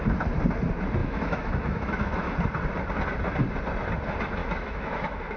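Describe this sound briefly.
Train running along the rails.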